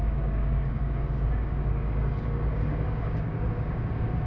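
Scania OmniCity city bus running, heard from inside the passenger cabin: a steady low engine drone with a faint steady whine above it and a few light clicks.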